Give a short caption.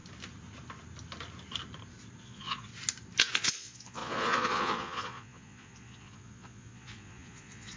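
Scattered sharp metallic clicks and clinks of a socket wrench working the oil filter screen cap on a 2001 Honda Helix scooter's engine, as the cap is loosened.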